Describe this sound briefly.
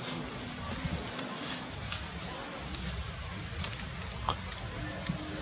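Insects droning with one steady high-pitched tone.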